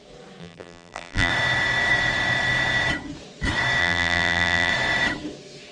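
FPV cinewhoop drone's brushless motors and ducted propellers spinning up twice, each a steady high whine of under two seconds that starts and stops abruptly, with a short pause between. A brief click comes just before the first run.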